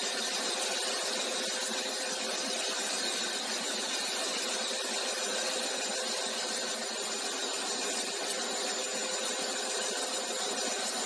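Vision Wide ASM five-axis machining centre vertical-turning a workpiece on its spinning table: a steady, loud metal-cutting noise with thin steady tones running through it.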